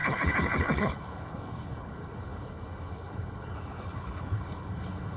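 A horse whinnying, its call ending about a second in, followed by quiet with a few faint hoof thuds near the end.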